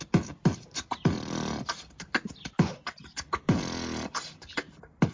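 Recorded human beatbox by a young man in speech therapy for oro-facial hypotonia, a few weeks into practice. It is a steady groove of deep kick-drum sounds that drop in pitch, with sharp snare and hi-hat clicks and hisses between them.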